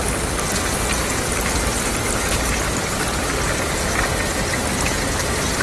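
Cornmeal-dredged flounder fillets sizzling steadily in hot oil in a skillet, with a few faint crackles.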